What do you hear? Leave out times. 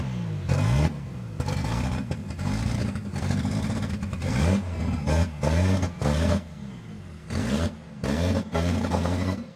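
Tuned 700 hp Audi Ur Quattro's turbocharged five-cylinder engine revving.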